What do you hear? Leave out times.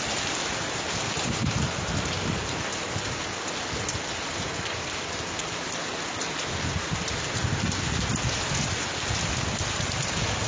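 Heavy tropical rain pouring down in a dense, steady hiss, with a few short low rumbles mixed in.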